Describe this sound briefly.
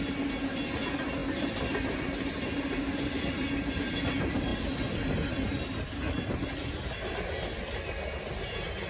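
Freight train cars rolling past a grade crossing: steel wheels clicking over the rail joints over a continuous rumble.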